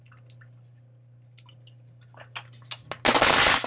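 Drinking from a plastic water bottle: faint swallows and small mouth clicks, then about three seconds in a very loud, brief rush of noise that clips the recording.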